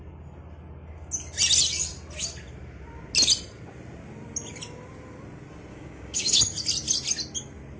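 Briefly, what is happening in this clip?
Two caged lovebirds calling back and forth with short, shrill, high chirps. The chirps come singly or in quick clusters of two to five.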